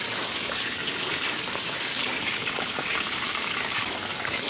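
Water running steadily from an outdoor standpipe tap and splashing into a concrete basin.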